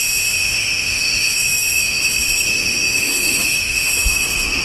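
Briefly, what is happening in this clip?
Night chorus of crickets and other insects.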